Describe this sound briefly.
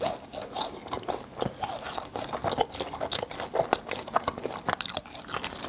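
Crispy fried churros with a filling being bitten and chewed close to a clip-on mic: dense crunching of the crust with wet chewing in between.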